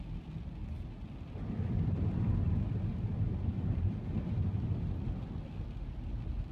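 Car driving through standing floodwater on a rainy road, heard from inside the cabin: a steady rush of tyres in water and spray against the body. It grows louder from about one and a half seconds in, as water sprays over the windshield, then eases off.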